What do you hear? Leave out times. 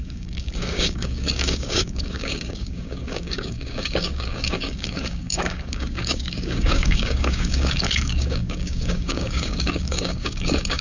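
Bare fingers squishing and scraping through rice and oily, saucy chilli-stir-fried beef, with many small wet clicks and crackles over a steady low hum.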